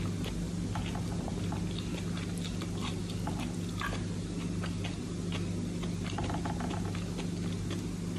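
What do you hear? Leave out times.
A person chewing raw salad greens and vegetables with the mouth, many small crisp crunches and wet clicks, over a steady low hum in the room.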